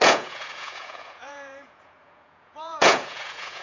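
Two loud, sharp bangs about three seconds apart, each dying away over about a second. Between them, a short pitched call that rises and falls repeats roughly every one and a half seconds.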